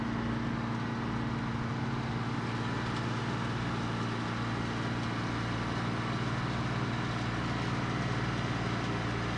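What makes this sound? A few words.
refrigeration compressor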